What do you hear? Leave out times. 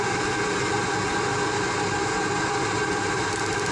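Draft inducer motor of a 90%-plus gas furnace running, a steady hum of several tones. It pulls its draft normally, while the bad pressure switch it should close stays open.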